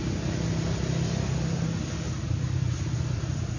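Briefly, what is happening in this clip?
Steady low rumble of an engine running, with an even fluttering pulse.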